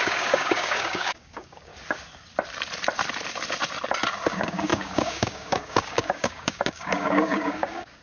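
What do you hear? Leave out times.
Water sloshing and splashing as hands squeeze and knead chicken gizzards in a woven bamboo basket of foamy water.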